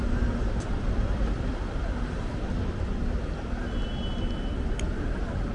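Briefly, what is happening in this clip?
City street traffic noise: a steady rumble of passing vehicles with a low engine hum.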